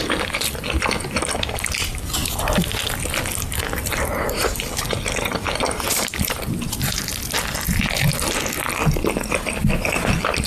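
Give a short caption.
Close-miked eating: bites into burritos and steady chewing, with many small crunchy clicks and crackles throughout.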